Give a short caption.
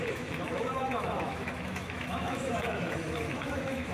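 Stadium public-address announcer calling out players' numbers and names over the loudspeakers, the voice echoing around the stands, over steady scattered clapping from the crowd.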